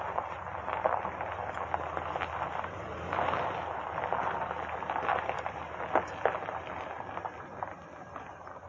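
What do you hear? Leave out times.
Scattered metal clicks and knocks of a wrench being worked on a truck wheel's lug nuts, which are stuck tight.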